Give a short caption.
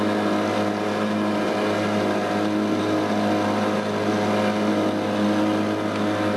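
Boat engine running at a steady speed, an even drone that holds one pitch without change.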